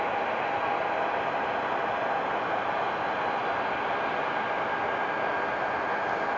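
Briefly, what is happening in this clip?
Steady turbine whine with a constant rushing hiss from a Boeing 737-800 standing on the apron, two steady pitched tones held over the noise.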